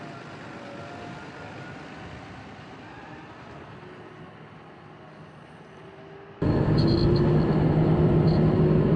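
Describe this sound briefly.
John Deere tractor engine running while handling round straw bales with its front loader.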